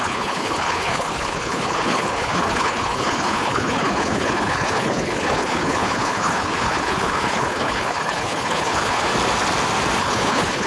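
Honda CB400 Super Four's inline-four engine running steadily while riding, under a constant rush of wind noise on the microphone.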